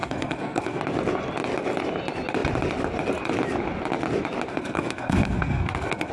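Fireworks display: aerial shells bursting, with a deep boom at the start and another about five seconds in, over continuous rapid crackling and popping.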